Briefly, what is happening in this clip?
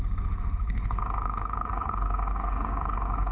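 Four-wheeler (ATV) engine running steadily as it rides across grass, its sound swelling and easing several times.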